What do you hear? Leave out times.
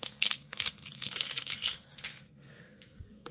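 Clear plastic wrapping crinkling and tearing.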